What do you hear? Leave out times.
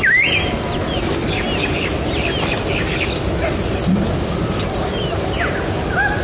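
Countryside ambience.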